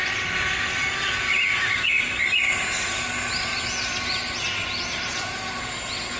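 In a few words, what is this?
bird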